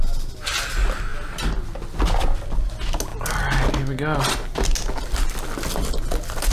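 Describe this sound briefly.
Ascension trading card box being torn open and handled, with plastic wrap and cardboard crinkling and rustling and scattered sharp knocks.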